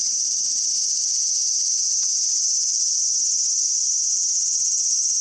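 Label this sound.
insects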